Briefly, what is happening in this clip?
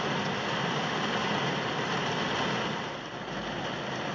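Heavy downpour falling on a car's roof and glass, heard from inside the cabin as a dense, steady hiss.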